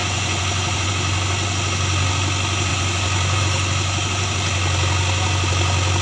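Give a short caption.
Diesel engines of a JCB 3DX backhoe loader and a tractor running steadily while the backhoe works its arm to load mud, with the level swelling and easing a little.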